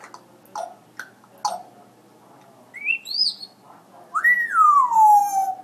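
African grey parrot whistling: a few short clicks, then two quick rising whistle notes about three seconds in, and finally a loud whistle that swoops up and glides down in one long fall near the end.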